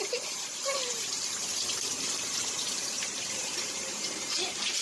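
Water gushing from a garden hose and splashing over a wet dog's coat and the concrete floor, with a few sharper splashes near the end.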